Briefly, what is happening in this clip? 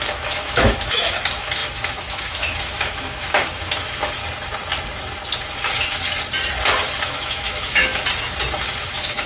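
Kipes (bulgur and ground-beef kibbeh) frying in very hot oil in a small pan, giving a steady sizzle with many small crackles.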